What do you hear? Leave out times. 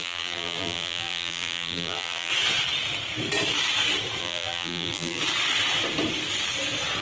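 Metal spatula scraping and turning par-boiled basmati rice in a kadai of hot oil, ghee and cumin, mixing it through, with a steady sizzle underneath.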